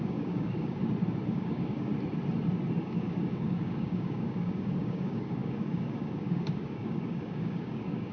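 Steady road and engine noise of a moving car, heard inside the cabin, with a single brief click about six seconds in.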